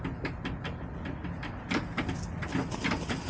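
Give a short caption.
A backyard flock of hens softly clucking while they peck and scratch at straw and dirt, with many quick sharp taps from their beaks and feet.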